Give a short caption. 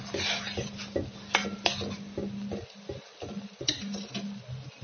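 Stirring roasted aval (flattened rice) into boiling milk in a pan.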